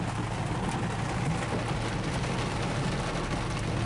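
Heavy rain pelting a vehicle's roof and windshield, heard from inside the cabin over the steady hum of its engine.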